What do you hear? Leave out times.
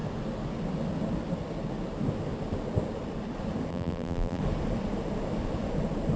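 Wind buffeting a microphone held out of a moving passenger train's window, over the steady rumble of the train rolling along the track.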